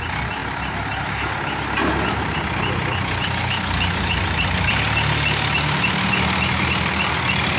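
Heavy machinery's diesel engines running steadily, with a rapid repeating high beep, about three a second, typical of a reversing alarm. A sharp knock about two seconds in.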